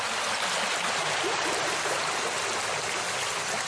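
Running water, a steady rushing and trickling like a stream, growing louder over the first second and then holding steady.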